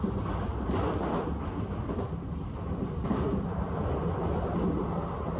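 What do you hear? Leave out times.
Kintetsu express train running along the track, heard from the front of the car: a steady rumble of wheels on the rails with a clickety-clack of rail joints.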